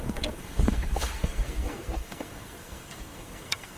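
Wind rumbling on the microphone, easing after about two seconds, with scattered light clicks and knocks from a fishing rod and reel as a lure is cast and reeled in.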